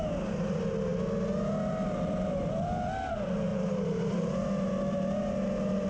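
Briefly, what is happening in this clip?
FPV quadcopter's brushless motors and propellers whining, the pitch swinging up and down constantly with the throttle, over a rush of wind on the onboard camera.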